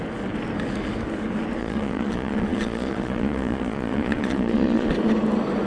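Electric mountain bike on the move: a steady rush of riding noise with a low hum that swells slightly partway through, and scattered light clicks and rattles.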